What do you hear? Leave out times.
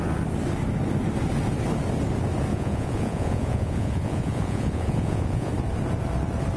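Wind rushing over the microphone at highway speed, with a Yamaha MT-07's parallel-twin engine running underneath in high gear.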